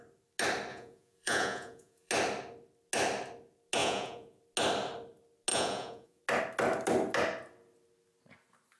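Hammer blows on steel in a truck's front coil-spring suspension, tapping a part loose. Each strike rings briefly. Eight come at an even pace about a second apart, then four quick ones, and the hammering stops.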